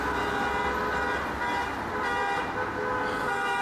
st. gallen, turkish soccer fans celebrating
after soccer game, won 3:2 against czechoslovakia. 2 cars with turkish guys passing by. recorded at about 11 p. m., june 15, 2008. - project: "hasenbrot - a private sound diary"